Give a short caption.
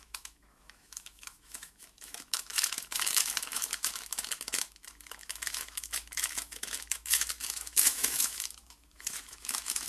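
Thin plastic wrapper of a Nutella B-ready twin pack crinkling and tearing as it is opened by hand and the two individually wrapped bars are pulled out. It comes in irregular bursts of crackle, with one sharp click late on.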